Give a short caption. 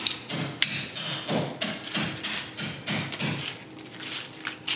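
Wooden mallet pounding cooked crab shells on newspaper over a stone countertop.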